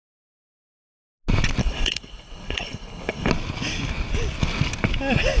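Dead silence for nearly two seconds, then the noise of a bicycle rolling on a paved trail: a steady hiss with three sharp clicks and knocks about a second apart from the bike. A person starts to laugh near the end.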